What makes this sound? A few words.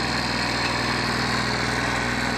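lawnmower engine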